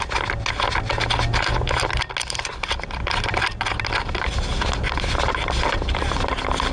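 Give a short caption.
Handling noise from an action camera gripped in a hand: irregular scraping and crackling as the casing rubs against skin and clothing. A car engine runs low and steady underneath.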